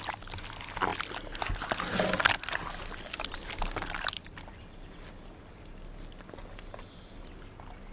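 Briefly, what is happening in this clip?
Hands mixing and squishing seasoned chunks of raw meat in a plastic bowl, in two spells of wet squelching.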